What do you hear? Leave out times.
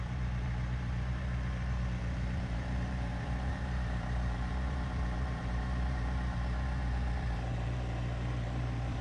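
A vehicle engine running steadily at low speed.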